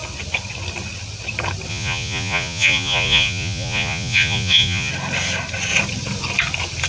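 Close-up mouth sounds of a person chewing a large vegetable momo: soft wet chewing broken by several sharp smacks and clicks, the loudest about four and a half seconds in.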